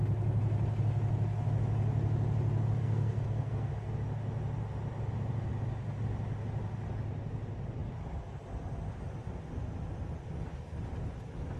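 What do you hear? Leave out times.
Heavy truck's engine droning steadily with road noise, heard from inside the cab.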